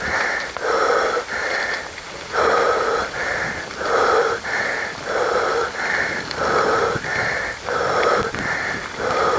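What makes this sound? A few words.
breathing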